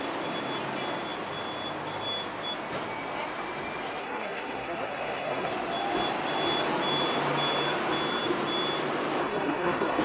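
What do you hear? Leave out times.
Hong Kong double-decker electric tram running along its track, heard from the upper deck.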